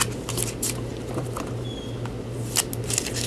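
Baseball cards in plastic sleeves and holders being handled and flipped through by hand: a string of light, irregular clicks and rustles, over a steady low hum.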